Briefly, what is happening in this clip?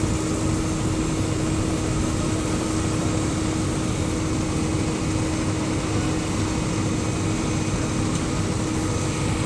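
Heavy diesel road-building machinery running steadily: dump trucks and a Vögele Super 2100 asphalt paver laying asphalt.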